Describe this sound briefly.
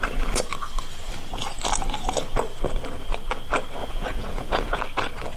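Close-miked crunching and chewing of crisp Korean fried food (twigim): many sharp, crackly bites and crunches with wet chewing between them.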